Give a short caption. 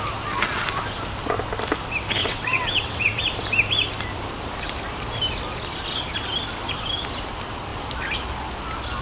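Several forest birds calling, with many short chirps and whistles, some rising or falling, over a steady background of low outdoor noise.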